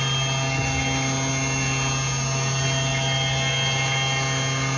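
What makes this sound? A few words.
CNC mill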